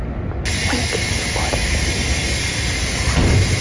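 Espresso machine steam wand hissing steadily as it steams milk, switching on suddenly about half a second in. A single knock sounds near the end.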